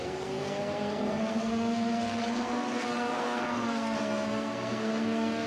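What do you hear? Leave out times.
Several compact stock cars racing on a dirt oval, their engines climbing in pitch down the straights and falling off into the turns, swelling and fading as the pack laps past.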